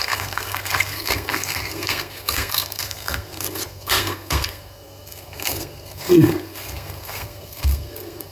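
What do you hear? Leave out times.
A knife cutting through ripe watermelon flesh: irregular crisp, wet crunching and tearing, with a few sharp clicks.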